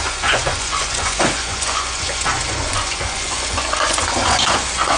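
Diced bacon sizzling in a stainless steel stock pot over high heat, with scattered crackles.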